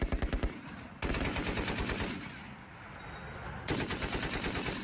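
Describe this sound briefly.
Machine-gun fire: long bursts of rapid shots running together, broken by short pauses and abrupt cuts.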